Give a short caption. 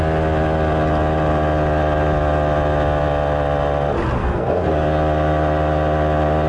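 Yamaha SS Y110's single-cylinder two-stroke engine running steadily while riding.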